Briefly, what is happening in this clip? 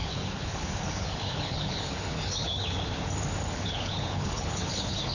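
Birds chirping faintly in the background, with many short, quick calls scattered throughout over a low, steady background noise.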